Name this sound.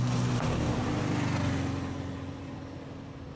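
metal clinks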